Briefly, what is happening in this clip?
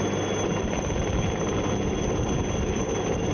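Aérospatiale Alouette III turbine helicopter running with a steady high turbine whine over the rotor noise, taking off and flying overhead. Its sound bends in pitch as it passes above.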